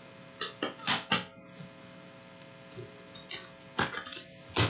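Trading cards being handled and set down on a table: a scattering of short clicks and taps, a few close together about a second in, more near the end.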